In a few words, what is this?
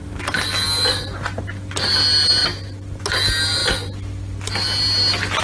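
deadbolt actuator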